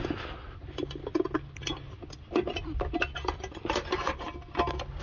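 Irregular light clicks and taps, with a few louder knocks about two and a half seconds and four seconds in, from mineral supplement being loaded into a feed mixer wagon.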